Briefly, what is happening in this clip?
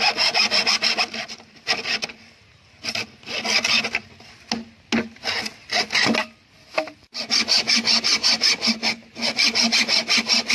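A utility knife shaving the cut end of a bamboo tube in short, quick strokes.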